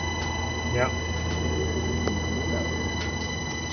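Wood pellet furnace rig running: a steady low machine hum with a thin, steady high-pitched whine over it, and a single sharp click a little past the middle.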